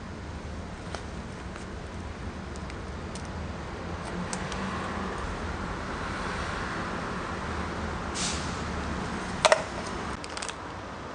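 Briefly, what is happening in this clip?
Plastic blister packaging crinkling and clicking as it is handled and opened.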